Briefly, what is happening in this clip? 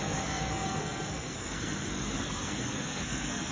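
Steady hissing background noise of an aquarium hall.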